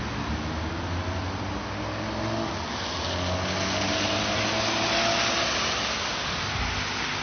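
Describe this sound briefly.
Cars passing on a wet road, their tyres hissing.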